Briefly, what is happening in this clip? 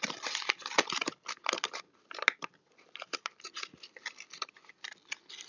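Folded paper of an origami tessellation crackling and rustling as it is flexed, twisted and squeezed by hand. The crisp crackles and ticks come in irregular spells with a few silent pauses.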